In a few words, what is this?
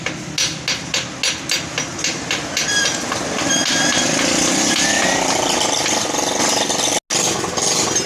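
hammering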